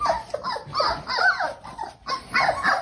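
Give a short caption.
A litter of 4-week-old Old English Sheepdog puppies whimpering and squealing, many short high cries rising and falling and overlapping one another.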